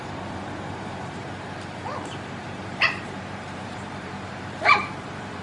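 Pug puppy giving two short, sharp, high barks about two seconds apart, the second the louder, after a faint whine.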